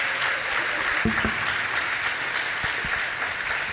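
Audience applauding, with two short low thumps a little over a second in; the applause cuts off suddenly near the end.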